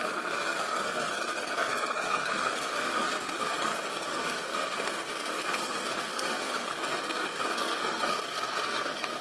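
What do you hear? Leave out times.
Shielded metal arc (stick) welding with a 1/8-inch E6010 electrode at about 80 amps, running the root pass on 6-inch schedule 40 steel pipe.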